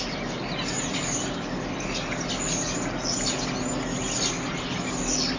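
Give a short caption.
European starlings chattering.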